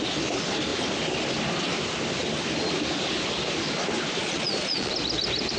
Soundscapes > Nature
🌿 I Want Spring Again – Spring Garden Soundscape 🌿
This beautiful field recording captures the authentic essence of a flourishing garden in full bloom. Close your eyes and listen to the harmonious symphony of chirping birds, buzzing insects, and the gentle natural ambience of a thriving garden – pure nature at its finest.
SOUNDSCAPE, INSECTS, WIND, GARDEN, FIELD-RECORDING, NOISE, BIRDS